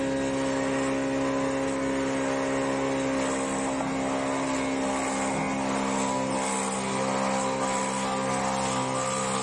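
Woodworking combination planer with a horizontal boring attachment running at a steady pitch, its bit drilling into a clamped wooden plank.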